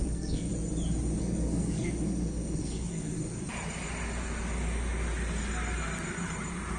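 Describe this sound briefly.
Outdoor plantation ambience.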